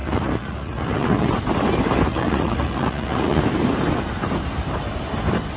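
Wind buffeting the microphone with a loud low rumble, over the rush of breaking ocean surf.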